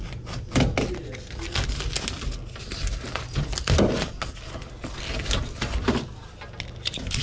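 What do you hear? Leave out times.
Metal hand tools clicking, clinking and knocking during work at an air handler's evaporator coil and refrigerant line.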